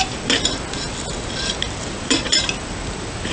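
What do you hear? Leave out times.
Table knife sawing through a puff-pastry custard slice, with a fork holding it on a ceramic plate: scattered faint clicks and scrapes of cutlery against the plate.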